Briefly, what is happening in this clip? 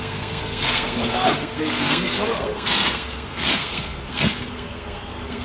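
Clear plastic liner bag crinkling and rustling in several short bursts as it is pulled open inside a polystyrene shipping box and a hand reaches in among the bagged corals, over a steady low background hum.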